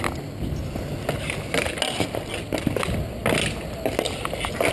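Skate wheels rolling and scraping on a hard outdoor rink surface, with several sharp clacks of hockey sticks and puck scattered through.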